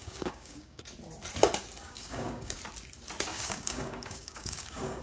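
Plastic shrink wrap crinkling as it is pulled and peeled off a cardboard box, in irregular crackles and rustles.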